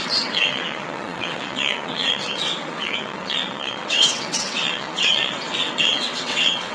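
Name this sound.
bird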